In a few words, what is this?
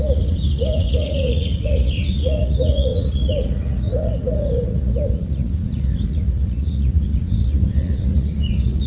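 bird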